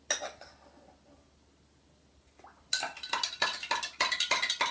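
A metal teaspoon clinking: one clink about a third of a second in, then from about three seconds in a rapid run of clinks, several a second, as salt is stirred into a glass of water to dissolve it.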